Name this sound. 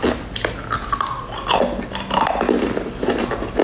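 candy chewing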